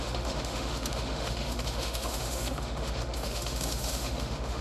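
A pan of pork igado (pork and liver with carrots and beans) simmering with a steady liquid bubbling and hiss, over a steady low hum.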